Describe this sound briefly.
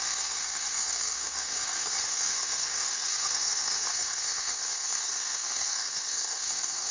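Plasma cutter cutting half-inch steel plate: a steady, loud hiss of the arc and air jet.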